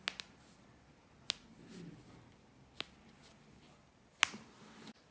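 Sharp joint cracks from chiropractic manipulation: a quick double pop, then single pops a second or more apart, the loudest about four seconds in. These are the audible cavitation of joints as they are adjusted.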